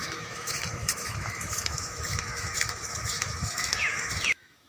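Outdoor roadside background picked up by a phone while walking: a low, uneven rumble with scattered faint clicks and one short gliding call. It cuts out to silence for about half a second near the end.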